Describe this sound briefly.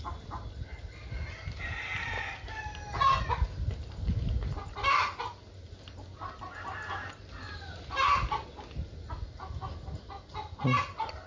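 Chickens clucking with a rooster crowing, among scattered sharp clicks and knocks from a homemade fishing reel's crank being turned and handled.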